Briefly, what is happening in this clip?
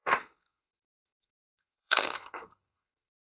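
Plastic zipper-seal food bags crinkling as they are handled and pulled open: several short crinkles.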